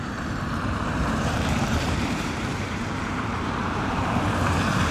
Sound effects > Vehicles
Recording of a car near a roundabout in Hervanta, Tampere, Finland. Recorded with an iPhone 14
outside, automobile, vehicle, car